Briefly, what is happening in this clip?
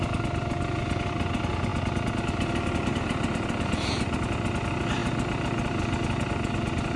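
Dirt bike engine idling steadily.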